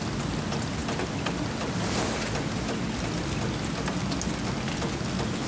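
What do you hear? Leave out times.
Heavy wet snowfall with very large flakes, heard as a steady soft hiss, with a few scattered faint clicks.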